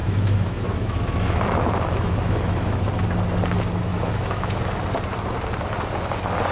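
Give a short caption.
Pickup truck engine running low and steady as it slowly tows a travel trailer away over gravel, with the tyres crunching and popping on the stones.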